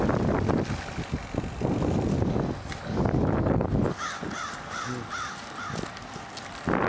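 Wild turkey calling, a quick run of about six short up-and-down notes. Wind rushes over the microphone at the start and again near the end, with scattered knocks in between.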